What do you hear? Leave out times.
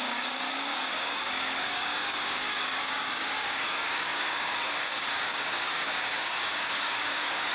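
Pulling tractor's V8 engine heard up close from the on-board camera.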